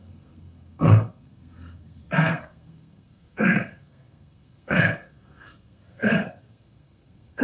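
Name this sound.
breathing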